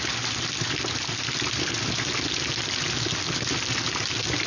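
Steady rain with a wood fire crackling in a fireplace, many small sharp pops scattered over the rain's even hiss.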